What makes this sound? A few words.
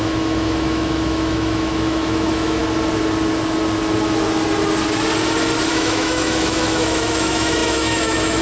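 drone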